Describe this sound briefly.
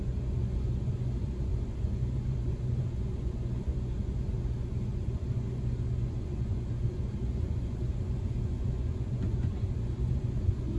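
Steady low rumble of a car's engine and tyres heard from inside the cabin while it drives slowly.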